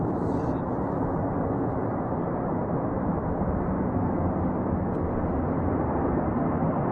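B-52 bomber's eight jet engines running at high power as the aircraft rolls down the runway, a steady dense jet noise that grows slightly louder near the end as it draws nearer.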